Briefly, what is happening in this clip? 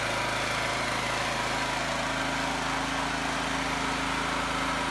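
XLNT 5500 W portable petrol generator running steadily and loudly.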